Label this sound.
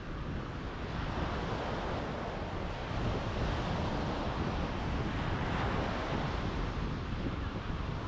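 ocean waves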